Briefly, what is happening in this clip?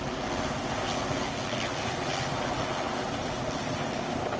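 Helicopter hovering overhead with a slung load, its rotor and engine running loudly and steadily.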